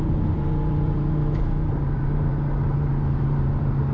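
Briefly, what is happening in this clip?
A 1999 Dodge Viper RT/10's 8.0-litre V10 with cat delete and aftermarket cat-back exhaust starts with a loud bark and idles.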